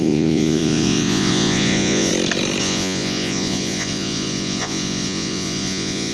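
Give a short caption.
Stihl MS 362 C two-stroke chainsaw cutting into the trunk of a standing tree at full throttle. Its pitch wavers as the chain loads and unloads.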